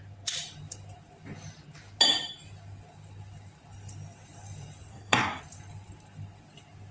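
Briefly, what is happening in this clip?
Kitchenware clinking and knocking against a frying pan as pancake batter is poured in and the pan is handled.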